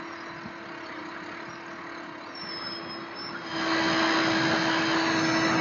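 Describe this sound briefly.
Onboard sound of a micro RC Twin Otter's small electric motors and propellers in flight, a steady hum with air rushing past.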